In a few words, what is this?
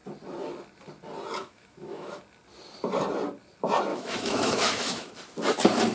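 file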